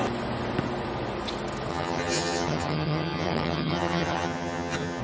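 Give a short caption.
A steady motor hum, with a basketball knocking sharply on the court or rim a few times.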